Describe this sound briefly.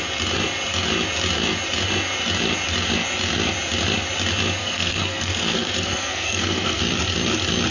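Electric hand mixer running steadily at medium speed, its twin wire beaters churning cake batter as dry ingredients are beaten in.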